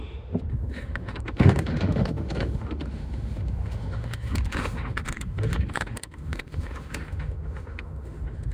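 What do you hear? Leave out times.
Rustling, clicks and knocks of someone moving about inside a car cabin, over a low rumble.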